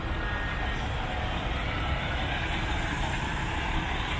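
Heavy diesel truck engine idling: a steady low rumble.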